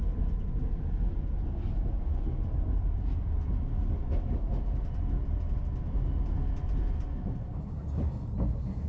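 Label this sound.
hand dryer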